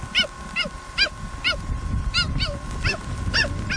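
Cheetahs chirping: short, high, bird-like calls repeated two to three times a second, over a low rumbling noise.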